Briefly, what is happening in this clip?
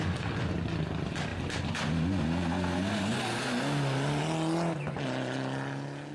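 Rally cars, Mitsubishi Lancer Evolutions among them, driven hard along a stage one after another. Their turbocharged four-cylinder engines rev up and drop back repeatedly through gear changes, the pitch climbing and falling many times.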